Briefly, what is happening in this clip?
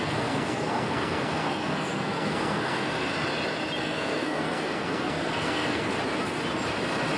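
Freight train of double-stack container well cars rolling past, making a steady noise of steel wheels on rail, with thin high tones of wheel squeal running through it.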